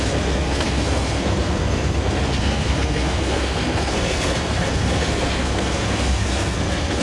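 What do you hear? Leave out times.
Freight train of tank cars and covered hoppers rolling past at a steady speed: the continuous, even noise of steel wheels running on the rails.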